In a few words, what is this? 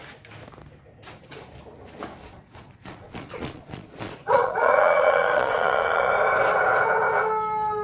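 rooster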